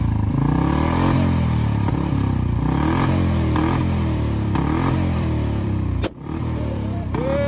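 Royal Enfield single-cylinder motorcycle engine running through its stock silencer, revved up and down about once a second. A brief break comes about six seconds in, and a rising high tone enters near the end.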